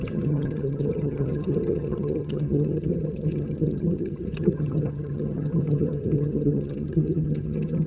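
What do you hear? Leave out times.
Underwater ambience heard through the camera's housing.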